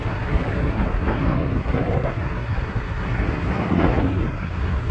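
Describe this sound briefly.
Wind buffeting the microphone of a camera on an electric scooter riding at speed, a steady rough rush heaviest in the lows.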